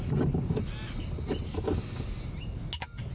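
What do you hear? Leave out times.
A Phillips screwdriver backing screws out of a metal fuel-pump access plate: a run of irregular clicks and light metal-on-metal scrapes, with a few sharper clicks.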